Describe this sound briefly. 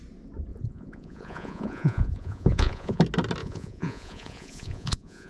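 Landing net's pole and frame knocking and scraping against a small fibreglass boat's gunwale and deck as a netted turbot is lifted aboard.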